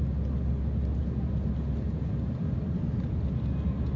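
Steady jet airliner cabin noise while climbing after takeoff: engine and airflow rumble heard from a window seat, heaviest in the low end and even throughout.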